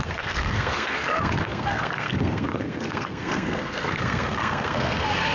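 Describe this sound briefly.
Players and onlookers shouting and calling out over an outdoor pond hockey game, with skate blades scraping the ice and sharp clacks of sticks.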